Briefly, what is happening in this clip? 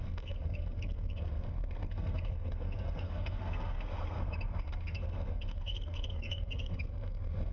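Steady low rumble of road and wind noise from a camera moving close to the road surface.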